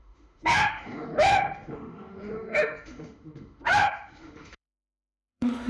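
A dog barking four times over about three seconds, the barks loud and sharp, with a low background between them; then the sound cuts off abruptly.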